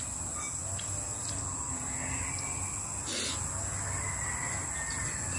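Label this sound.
bird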